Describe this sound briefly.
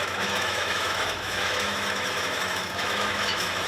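Steady rushing noise of a blacksmith's coal forge, its fire fanned by a blower, with a low hum underneath.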